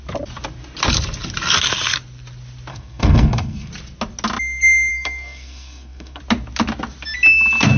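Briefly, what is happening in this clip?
Irregular thumps, knocks and rustling from things being handled and moved.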